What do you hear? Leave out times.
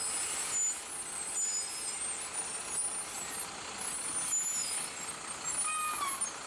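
Heavy goods truck's diesel engine running at low speed as it works slowly round a tight hairpin bend.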